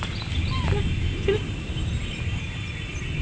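Outdoor background noise with a steady low rumble and a few short, arched squeaking calls, about a second and 1.3 seconds in.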